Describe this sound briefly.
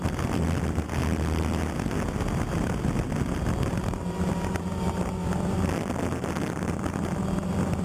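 Phantom quadcopter's motors and propellers droning steadily, the pitch shifting up and down as it is buffeted by strong gusts, with wind noise on the microphone.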